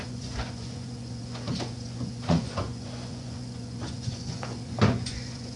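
Scattered knocks and clicks of someone rummaging off camera, a cupboard or drawer plausibly among them, with the clearest knock about five seconds in, over a steady low hum.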